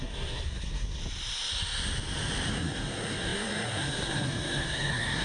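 Steady rush of wind over an action camera's microphone on a fast zip-line ride, with a continuous high whir from the trolley pulleys rolling along the steel cable.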